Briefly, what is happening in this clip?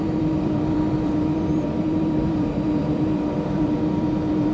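Steady cabin drone of an Airbus A320-232 taxiing, its IAE V2500 turbofan engines running at low taxi thrust.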